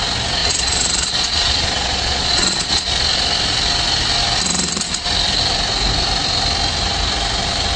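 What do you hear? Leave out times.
Bosch GSH 11 E electric demolition hammer chiselling into concrete, running continuously with rapid hammering blows and a steady high note running through it.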